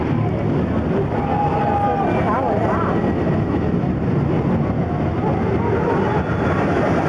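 Wicked Twister impulse roller coaster's train running on its steel track, a steady rumble that grows a little louder near the end as the train swings back down, under the chatter of the waiting crowd.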